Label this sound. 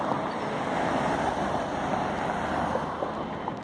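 traffic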